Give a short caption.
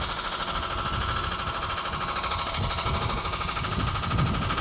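Demolition breaker hammer pounding masonry in rapid, steady blows as a building is torn down.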